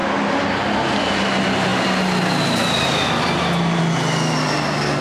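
Racing stock cars running on a short oval track: a loud, steady engine drone whose pitch sinks slowly a couple of seconds in, as a car goes past.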